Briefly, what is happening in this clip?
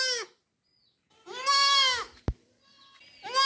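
Goat kid bleating over and over.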